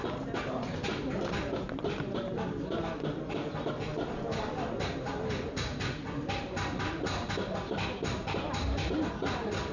Rue seffarine, Fès, Marokko - Coppersmiths
Stereo Recording of the "place seffarine" wich has been the production side of coppersmiths for hundreds of years and they are still there today.